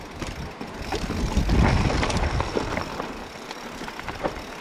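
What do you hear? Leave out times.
Mountain bike ridden over rough trail: tyres on stony ground and the bike rattling.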